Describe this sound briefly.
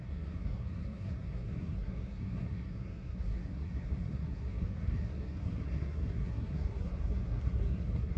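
Freight train cars (boxcars and an autorack) rolling past, a steady low rumble of steel wheels on rail, heard from inside a car cabin.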